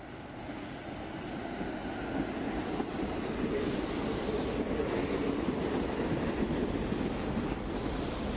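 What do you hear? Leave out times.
Staten Island Railway R44 subway train pulling into the station.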